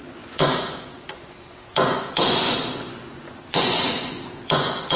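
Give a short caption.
Hammer striking a steel punch held to the rear hub nut of a VAZ 2110, staking the nut's collar to lock it on the axle stub. About eleven sharp metallic blows, uneven in spacing and some in quick pairs, each ringing briefly.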